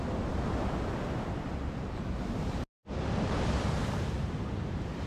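Surf washing onto a sandy beach, mixed with wind rumbling on the microphone. The sound cuts out completely for a split second about two and a half seconds in, then resumes the same.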